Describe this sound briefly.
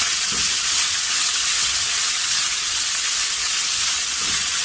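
Chopped cheera (amaranth) leaves sizzling in a nonstick frying pan while being stirred with a spatula: a steady frying hiss with a few faint soft scrapes of the spatula.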